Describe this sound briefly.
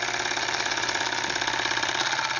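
Century-old Bing vertical model steam engine running at top speed with the throttle open: a fast, even rhythm of beats and mechanical clatter from the engine and its spinning flywheel, over a steady hiss of steam from an engine that leaks everywhere.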